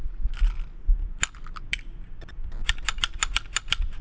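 Sharp metallic clicks from hands working a Hi-Point C9 pistol whose slide is not going all the way into battery. A few separate clicks come first, then a quick run of about eight clicks near the end.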